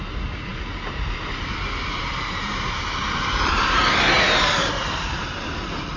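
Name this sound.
RC vehicle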